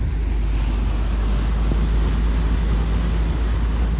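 Passenger ship's engine running with a steady deep rumble, under an even rushing hiss of water and wind.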